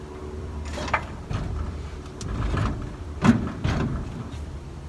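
Car battery being carried and lowered into an empty engine bay, knocking against the car's metal body and frame a few times, the loudest knock about three and a half seconds in.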